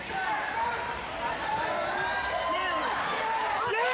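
A basketball being dribbled on a hardwood gym floor during live play, with scattered shouts from the crowd and players and short squeaking glides over a steady crowd din.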